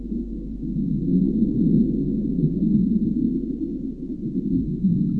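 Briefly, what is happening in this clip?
Muffled, steady low rushing of underwater ambience.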